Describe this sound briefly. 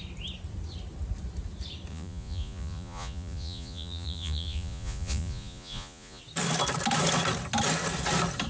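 Birds chirping over a low outdoor rumble, with a couple of sharp metallic clicks from the wire rotisserie basket being handled.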